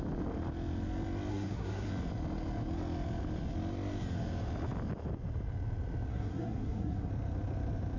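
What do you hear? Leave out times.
Yamaha TTR 230's single-cylinder four-stroke engine running under way on a dirt trail, its pitch rising and falling with the throttle.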